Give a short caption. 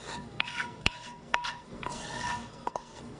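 Wooden spoon scraping and knocking cream sauce out of a cast iron skillet over a Dutch oven: a dozen or so irregular sharp knocks, several leaving a short ringing tone.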